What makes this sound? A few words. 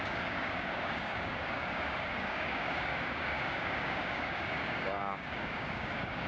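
jet engine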